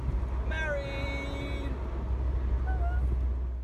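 Wind buffeting the microphone and road noise in an open-top Mini convertible at speed, a steady low rumble. About a second in a person's voice holds one long note, with a short voiced sound near the end, as the audio fades out.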